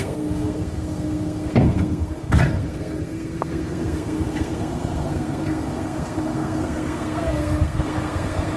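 An engine running steadily at low revs, with two loud knocks a little under a second apart about one and a half seconds in.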